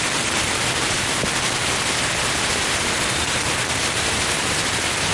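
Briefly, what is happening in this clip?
Steady rain falling and splashing, an even hiss of many drops, with a few louder single drops striking close by.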